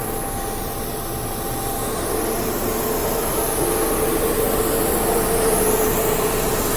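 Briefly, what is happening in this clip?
Airbus A220's auxiliary power unit running, supplying air to the cabin: a steady whine over a constant rush of air.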